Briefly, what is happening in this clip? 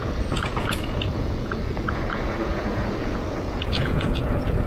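Mountain bike rolling over dirt and concrete trail: a steady rumble of tyres on the ground, with scattered clicks and rattles from the bike.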